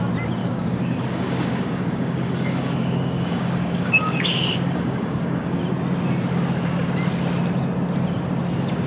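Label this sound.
lake waves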